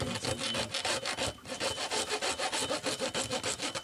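Hacksaw sawing through a catfish's head and skull in rapid, even back-and-forth strokes, with a brief pause about one and a half seconds in.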